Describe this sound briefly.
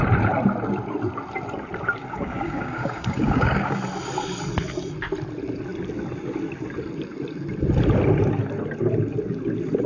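Scuba breathing heard underwater.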